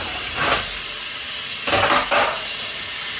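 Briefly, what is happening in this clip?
Tap water running steadily into a sink while a child washes his hands.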